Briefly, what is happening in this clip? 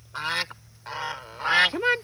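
Domestic geese honking.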